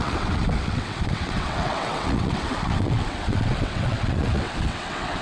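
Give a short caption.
A waterfall rushes steadily into a pool, with wind buffeting the microphone in irregular low gusts.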